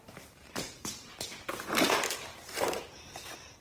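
Handling noise of a phone rubbing against clothing as it is carried, with a run of knocks and scrapes, the loudest about two seconds in.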